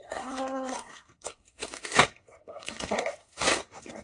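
Brown kraft-paper mailer bag being torn open and crinkled by hand, in a run of sharp rips and rustles. A short held voice-like sound comes just before the tearing starts.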